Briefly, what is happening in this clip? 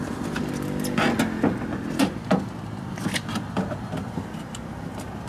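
Scattered sharp clicks and knocks of plastic and metal as a pry tool works at a Ford F-150 door panel trim and its push-in clips, over a low steady hum.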